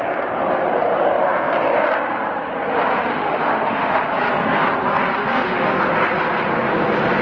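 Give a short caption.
Avro Vulcan XH558's four Rolls-Royce Olympus turbojets roaring in a display flypast, loud and steady, with whining tones that slide slowly in pitch through the roar.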